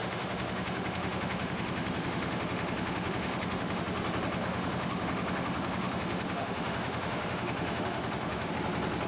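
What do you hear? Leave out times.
Small engine-driven power sprayer pump running steadily with a fast, even rattle while it pushes disinfectant through the hose to the spray gun.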